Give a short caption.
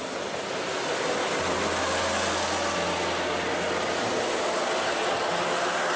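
Ise Railway diesel railcar moving past close by at the platform.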